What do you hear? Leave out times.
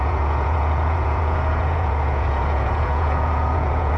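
Oliver 1650 diesel tractor engine running steadily at a low drone.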